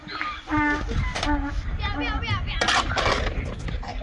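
People talking, with two sharp knocks from stone-building work, a shovel and rough stone blocks being handled, about one and a half and three seconds in; the second knock is the loudest.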